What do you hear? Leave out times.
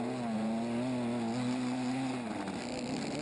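Dirt bike engine heard from on board while riding a motocross track, its pitch repeatedly climbing and dropping as the throttle is opened and closed through the turns and straights.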